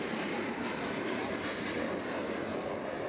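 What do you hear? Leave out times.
Rolls-Royce Viper turbojet of an Aermacchi MB-339 jet flying past in a display manoeuvre: a loud, steady jet roar.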